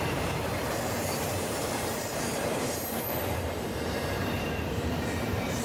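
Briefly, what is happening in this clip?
Double-stack intermodal freight train of container-laden well cars rolling past, a steady rumble and rattle of steel wheels on the rails.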